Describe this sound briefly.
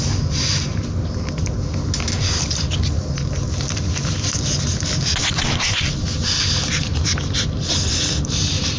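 Newborn French Bulldog puppies suckling at their mother's teats.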